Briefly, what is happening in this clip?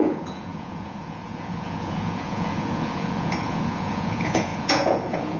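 A metal cooking utensil clinking and knocking against a pan while chicken is stir-fried: about half a dozen sharp, irregularly spaced clinks over a steady background noise.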